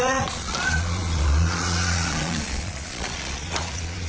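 Motor vehicle engine running, its note rising and then falling back between about one and three seconds in, over a steady low hum.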